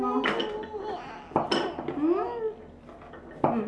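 A wooden toy knife knocking against a wooden toy fruit and board in a few sharp clicks: one about half a second in, one near the middle and one near the end, with voices talking in between.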